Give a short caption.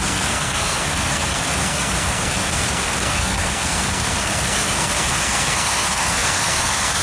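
Several fountain jets spraying up and splashing back into a pool, a steady rushing patter of falling water.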